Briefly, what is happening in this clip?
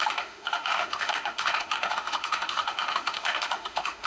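Fast touch typing on a hand-wired split Dactyl Manuform keyboard with silicone-lubed Gateron Brown tactile switches in a 3D-printed wood-filament case: a rapid, continuous stream of keystrokes.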